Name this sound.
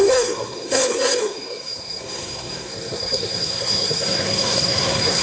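steam locomotive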